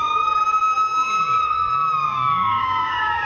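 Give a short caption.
Several police car sirens sounding at once, their wails rising and falling out of step with each other over a steady high tone.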